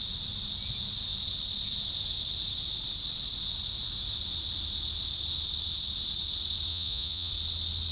1-4號生態埤塘, Taoyuan City - eco-park
eco-park, Cicadas, Birds, Traffic sound
Taoyuan City, Taiwan, 5 July 2017, ~17:00